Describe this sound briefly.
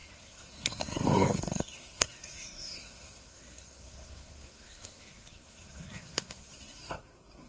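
Lions greeting at close range: a few short low grunts.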